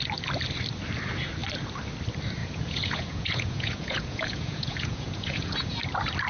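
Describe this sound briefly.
Water splashing, trickling and dripping as a cast net is hauled in and lifted out of shallow river water.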